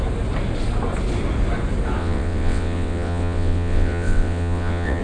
Longshan Temple Station, 萬華區 Taipei city - Enter the MRT station
Wanhua District, Taipei City, Taiwan, 3 November